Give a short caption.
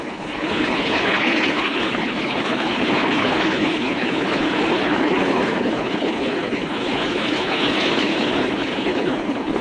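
A freight train of railroad cars rolls past at speed with a steady rolling roar of wheels on rail and some clickety-clack.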